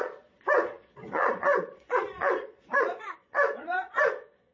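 German Shepherd barking repeatedly, about nine sharp barks at roughly two a second.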